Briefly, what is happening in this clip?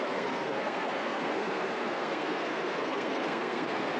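Steady rushing of creek water pouring through a small concrete irrigation diversion.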